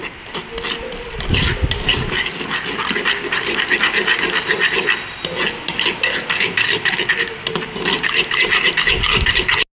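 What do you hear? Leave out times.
Metal spoon stirring a watery chili sauce in a wooden mortar: a fast, continuous run of small clinks and scrapes against the wood, over a faint steady hum.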